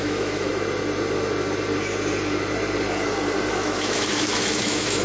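Sewing machine running steadily as fabric is stitched, with a brief rustling hiss about four seconds in.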